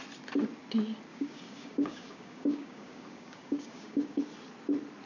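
Marker pen writing on a whiteboard: about a dozen short taps and strokes at irregular intervals as numbers and commas are written, each tap knocking the board.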